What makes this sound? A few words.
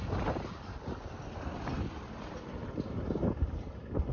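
wind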